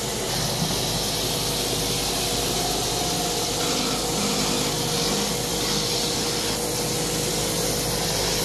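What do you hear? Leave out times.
Motor-driven wood-turning lathe running steadily with a constant hum, and a hand chisel scraping and cutting the spinning wood.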